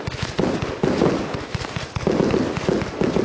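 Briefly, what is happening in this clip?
A 100-shot fireworks cake firing in rapid succession: silver whirlpool-tail comets launching and breaking into red and silver glitter peonies, a dense stream of launch thumps and bursts.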